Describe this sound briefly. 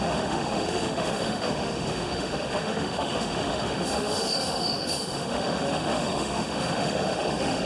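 Freight cars of a CSX train rolling past, their steel wheels running on the rails with a steady, unbroken rumble.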